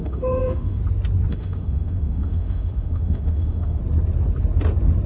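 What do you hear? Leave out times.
Hyundai Verna's 1.6 CRDi four-cylinder diesel car driving.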